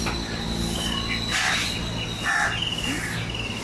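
Outdoor morning ambience: small birds chirping with short trills over a thin steady high note. Two louder, brief noisy sounds come about a second and a half and two and a half seconds in.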